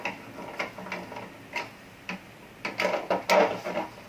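Small screwdriver turning the terminal screws of a plastic LED driver's connection block: faint, irregular ticks and clicks, with a louder cluster of clacks about three seconds in.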